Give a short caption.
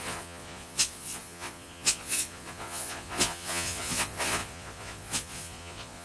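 A spade digging and scooping soil in a metal wheelbarrow.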